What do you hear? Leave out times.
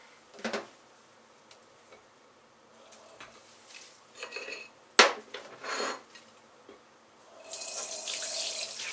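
Washing up at a kitchen sink: dishes and a bowl knock and clink against the stainless basin.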